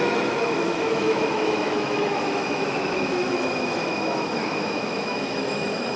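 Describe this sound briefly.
Siemens/Bombardier Class C Munich U-Bahn train pulling into an underground station and braking.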